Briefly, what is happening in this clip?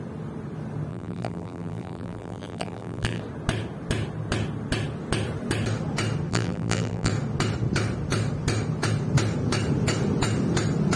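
Hammer blows on a steel drift tube, driving a ball bearing down onto a motorcycle crankshaft's shaft.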